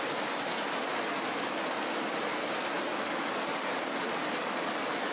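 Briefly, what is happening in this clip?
The Kirowa Woda, a Tatra mountain stream, rushing steadily behind a thicket: an even, unbroken water noise with no change in level.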